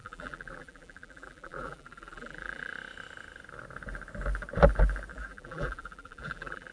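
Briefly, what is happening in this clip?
SJCAM SJ4000 action camera being handled in its mount, giving knocks and rubbing thumps.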